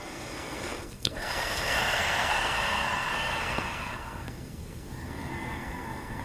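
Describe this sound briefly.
A woman breathing audibly close to the microphone.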